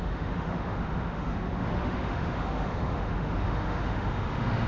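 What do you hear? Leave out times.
Road traffic on a busy city street, cars and buses passing continuously.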